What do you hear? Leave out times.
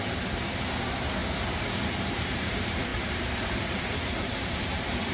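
Stanier Pacific steam locomotive passing at speed through a station: a steady rushing hiss of steam and running gear with no distinct exhaust beats.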